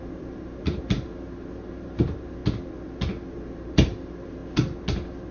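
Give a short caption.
Scattered single sharp clicks of computer keys and a mouse, unevenly spaced, as names are entered into a spreadsheet.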